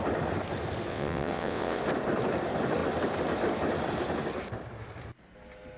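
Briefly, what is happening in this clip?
Steam locomotive sound.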